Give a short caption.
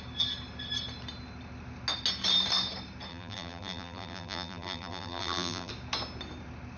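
Steel hand tools clinking and knocking against the steel fluid end of a plunger pump as a green T-handle tool is worked into a valve bore to take out the valve and spring. The clinks come singly and in small clusters, irregularly spaced.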